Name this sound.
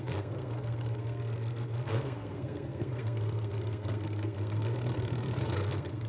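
truck engine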